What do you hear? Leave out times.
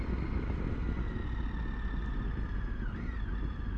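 Triumph Tiger 800's three-cylinder engine under way at road speed, with a dense rush of wind.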